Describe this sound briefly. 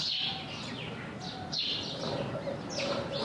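Sparrows chirping: runs of short, high chirps in bouts with brief pauses between them.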